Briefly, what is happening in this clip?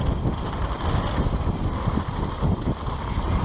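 Wind buffeting the microphone of a camera on a mountain bike descending fast, with the tyres rumbling over the dirt trail.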